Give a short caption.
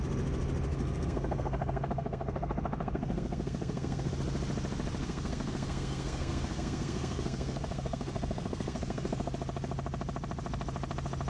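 Robinson R44 Raven II helicopter in flight, heard inside the cabin: a steady, loud drone from its engine and rotors, with a hiss that comes and goes above it.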